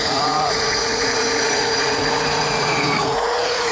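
Rotorazer Platinum compact circular saw running at a steady high whine while cutting a curve through a rug, its blade set to a very shallow depth. The pitch rises slightly near the end.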